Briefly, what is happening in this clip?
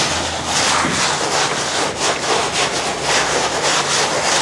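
A large brush scrubbing wet glaze over rough sandstone-textured plaster in quick, repeated back-and-forth strokes. The bristles make a scratchy brushing noise against the gritty surface.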